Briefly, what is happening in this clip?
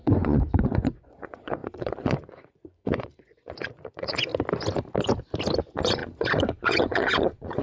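Handling noise: rapid, irregular scraping and knocking right at the phone's microphone as the phone is settled into a motorcycle handlebar phone holder.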